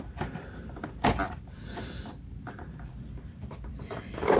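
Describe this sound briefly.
Cardboard card box being handled: scattered sharp clicks and taps as the flap and box are worked, with light rustling of the cardboard.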